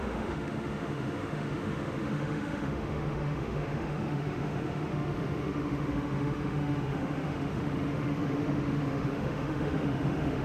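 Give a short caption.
Steady mechanical hum and rush of air from a cooling or ventilation unit.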